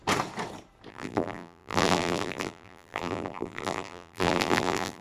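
McDonald's brown paper takeaway bag crinkling and rustling as hands rummage inside it, in about five irregular bursts with short pauses between.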